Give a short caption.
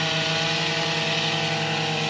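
Gas-powered hedge trimmer running steadily while cutting a hedge.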